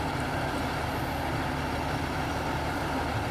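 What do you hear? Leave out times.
Diesel engines of a JCB backhoe loader and a tipper truck running steadily as the backhoe pushes the stranded truck, a constant drone with no sharp changes in revs.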